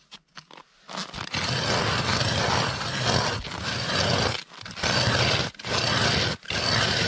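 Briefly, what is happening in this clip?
Hand ice auger drilling through thick river ice: the blades scrape in even strokes.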